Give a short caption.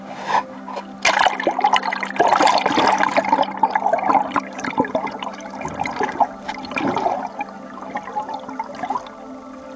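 Water splashing and gurgling as the camera plunges under the sea surface beside a kayak hull.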